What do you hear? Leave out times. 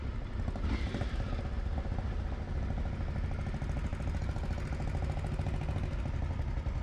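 Triumph Tiger 955i's three-cylinder engine running, heard from on board while riding.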